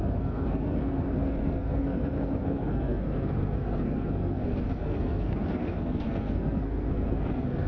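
Jelcz 120M/2 LPG city bus under way, heard inside the passenger cabin: its engine and running gear give a steady low rumble with road noise. A low steady tone in the engine note fades out about two and a half seconds in.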